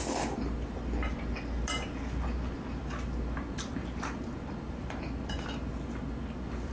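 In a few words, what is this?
eating and utensils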